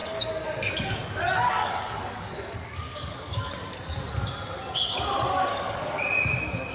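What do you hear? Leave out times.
Indoor volleyball match in a large echoing hall: players shouting and calling to each other through the rally and between points, with the sharp smack of ball hits and the ball bouncing on the wooden floor.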